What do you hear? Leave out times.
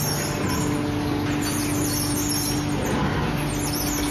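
Sows in metal gestation crates grunting and squealing in a pig barn.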